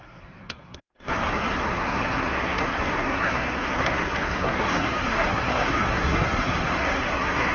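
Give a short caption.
A string of about seven sharp cracks over a quiet background.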